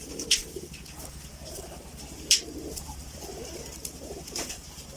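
Domestic pigeons cooing continuously over a steady low hum, with one sharp, loud slap right at the start as the pigeon held on the hand flaps its wings, and a couple of short high clicks later.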